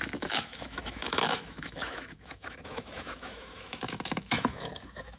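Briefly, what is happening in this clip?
Corrugated cardboard shipping carton being handled and opened by its tear strip.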